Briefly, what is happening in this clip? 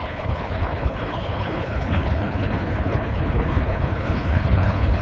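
Union Pacific diesel locomotive running as it pulls a short freight train of hopper and tank cars along the track, a steady low rumble of engine and rolling wheels.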